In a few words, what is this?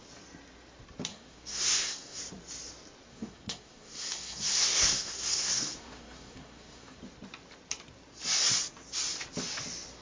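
steam iron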